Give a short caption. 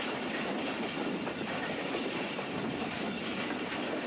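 Passenger train coaches running at speed, heard from an open coach doorway: a steady, loud clatter of wheels on rails.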